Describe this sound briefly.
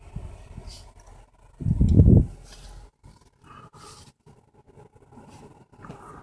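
A car driving.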